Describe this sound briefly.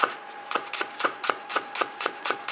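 Kitchen knife rapidly slicing scallions into thin rings on a cutting board.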